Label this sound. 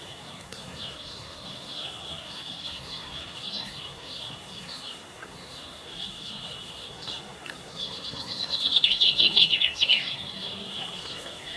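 songbird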